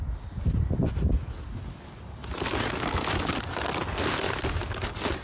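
A large feed sack being handled and turned, its sides crinkling and rustling in a dense crackle for the second half; a few low bumps come before that.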